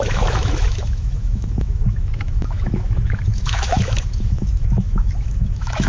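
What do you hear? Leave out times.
A boat under way on open water: a steady low rumble with several bursts of splashing water.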